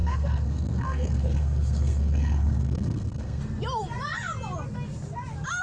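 A low steady hum that stops about halfway, then a child's high-pitched voice rising and falling in short cries.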